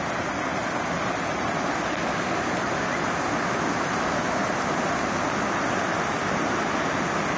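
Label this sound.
stream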